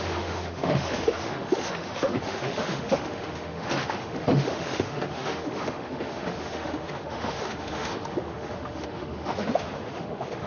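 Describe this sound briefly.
Rough, wind-against-current chop rushing and splashing along the hull of a Turning Point Boatworks Petrel Play sea kayak, with irregular sharp slaps of water on the bow, and wind buffeting the microphone.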